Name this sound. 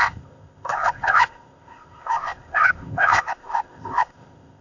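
goose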